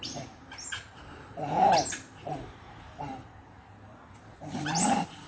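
Harsh animal calls: a loud one about two seconds in and another about five seconds in, with shorter, quieter calls between.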